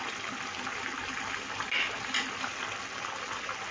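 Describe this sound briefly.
Chicken adobo sauce simmering in a frying pan, a steady bubbling sizzle.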